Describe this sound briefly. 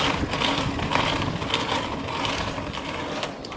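Mountain bike being ridden up a concrete ramp, picked up by a camera on the handlebars.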